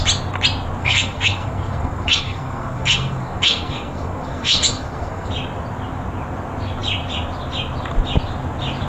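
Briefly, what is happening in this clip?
Barn swallows chirping at the nest.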